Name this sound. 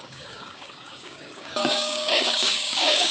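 cooking pot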